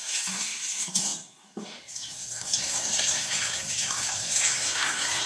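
Kitchen tap running into a stainless-steel sink while a bowl is rinsed under it. The flow stops briefly about one and a half seconds in, then runs again, with a sharp knock of a dish near the end.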